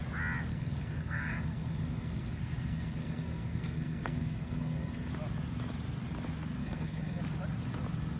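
A bird calling three times in quick succession, short calls about a second apart, over a steady low hum. A single sharp click near the end.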